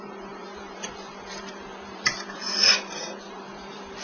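A steady low electrical hum with faint handling sounds: a light click about a second in, a sharper click just after two seconds, and a brief scraping rustle near three seconds.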